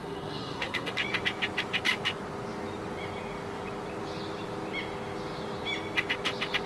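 Eurasian magpie chattering: two runs of rapid harsh rattling calls at about seven a second, one about half a second in and the other near the end.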